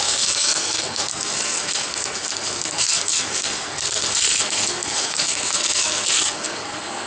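Plastic packaging crinkling and crackling in irregular bursts as hands tear open a courier mailer and pull a watch box out of its silvery plastic pouch; the rustling stops near the end.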